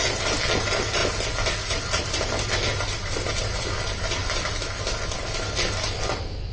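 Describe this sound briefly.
Omega shaving brush swirled in Stirling Deep Blue Sea shaving soap, working up lather: a quiet, fast, soft wet patter.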